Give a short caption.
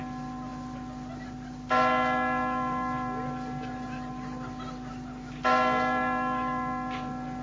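The New Year's midnight chimes (campanadas).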